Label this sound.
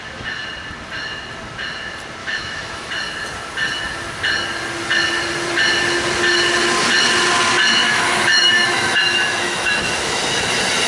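passenger train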